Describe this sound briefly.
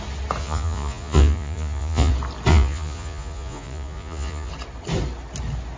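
Wooden spatula stirring a chunky chicken-and-potato stew in a stainless steel pan: liquid sloshing, with several sharp knocks of the spatula against the pan.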